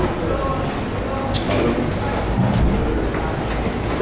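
Gym ambience: indistinct background voices with two dull thuds a little past halfway.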